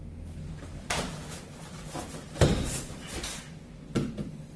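A martial-arts throw demonstrated on padded mats: a sharp smack about a second in, a heavy thud of a body landing on the mat near the middle (the loudest sound), and another smack about four seconds in, with scuffling of feet and clothing between them.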